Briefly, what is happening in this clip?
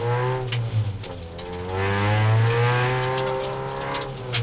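Peugeot 309 rally car's four-cylinder engine heard loud from inside the cabin, pulling away under acceleration.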